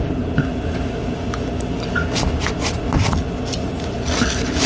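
Scattered light clicks and handling noises of a plastic hot sauce bottle being squeezed and drizzled over breaded chicken bites, with sharper clicks right at the start, about three seconds in and near the end, over a faint steady background noise.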